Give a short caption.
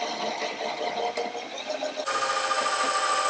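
Cordless drill with a 3 mm bit running as it bores a pilot hole for a rivet through the pop-top roof edge.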